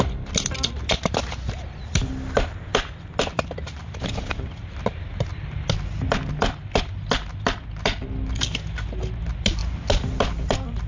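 A large knife chopping into wood to split it: a long run of sharp, irregular chops, often two or three a second, with a short pause near the middle.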